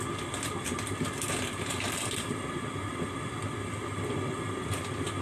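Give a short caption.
A covered stainless steel pot of water boiling on the stove: a steady bubbling hiss with scattered light clicks and taps.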